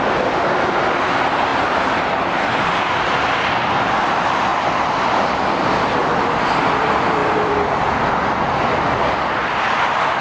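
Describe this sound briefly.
Dual-carriageway road traffic.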